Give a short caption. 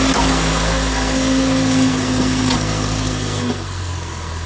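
1962 Land Rover Series 2A's 2.25-litre diesel engine pulling the truck slowly along in four-wheel low.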